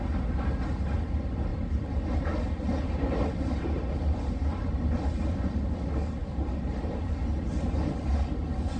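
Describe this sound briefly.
Train running along the rails, heard from inside a passenger car: a steady low rumble with wheels clacking over the track.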